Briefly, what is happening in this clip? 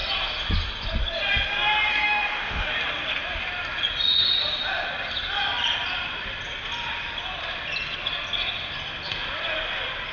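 Basketballs bouncing now and then on the court in a large indoor hall, with distant voices and general gym chatter.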